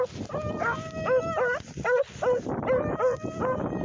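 Two beagles baying on a running rabbit's trail: short, repeated hound calls, several a second, the two voices overlapping at slightly different pitches.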